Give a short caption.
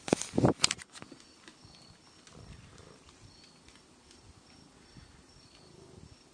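Cat purring softly close to the microphone. A run of sharp knocks and rubbing on the camera body.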